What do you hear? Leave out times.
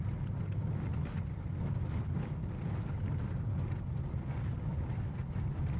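Minibus running along a rural road, heard from inside the passenger cabin: a loud, steady low rumble of engine and road noise with frequent short knocks and rattles.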